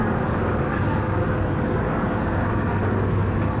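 Steady room noise: an even hum and hiss with a faint steady tone running through it.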